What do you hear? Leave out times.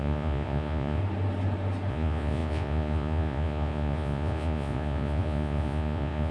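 Steady low machine hum with a faint hiss over it.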